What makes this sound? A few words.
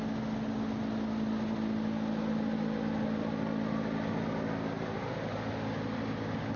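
machine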